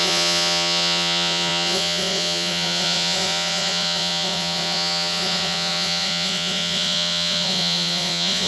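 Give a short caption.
Stihl MS 400 two-stroke chainsaw cutting through a pine's root plate at full throttle.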